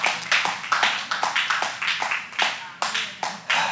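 Congregation clapping irregularly, several separate claps a second, with some voices reacting underneath.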